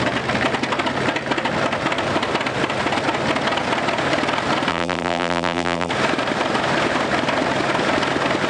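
Engine of an early C. L. Best 30 crawler tractor running steadily at idle, a low, even drone.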